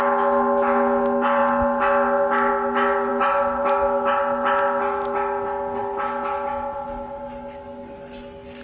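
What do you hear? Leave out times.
A Buddhist bowl bell (standing brass bell) is struck again and again. Its ringing tone carries on between strikes.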